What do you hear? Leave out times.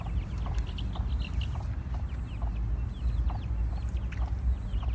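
Birds chirping in a dense, continuous chorus of short, high, falling chirps, over a steady low rumble.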